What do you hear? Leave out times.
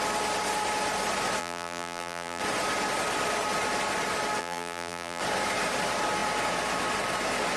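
Wood pellet production line machinery running: a loud, steady mechanical din with a few constant whining tones over it.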